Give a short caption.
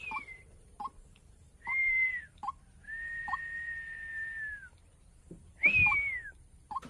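Caged white-breasted waterhen calling.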